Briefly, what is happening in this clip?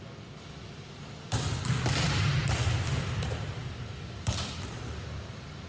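Volleyball struck and slapping off a wall and the hardwood floor, sharp smacks with an echoing ring in a large gym.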